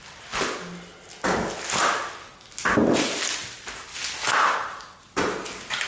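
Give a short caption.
Bubble wrap being pulled and peeled off a large picture frame.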